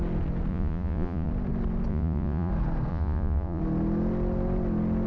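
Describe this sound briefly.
Muscle car's V8 engine under hard track driving, heard from inside the cabin.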